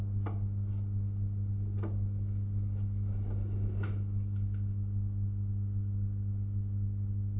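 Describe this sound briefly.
Steady low electrical mains hum with a stack of overtones.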